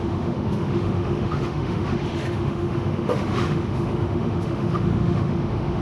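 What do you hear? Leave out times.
Bricks being laid on top of a wall: scattered light knocks and taps of brick and trowel.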